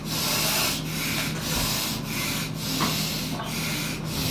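Rhythmic rasping noise, swelling and fading about twice a second, over a faint steady low hum.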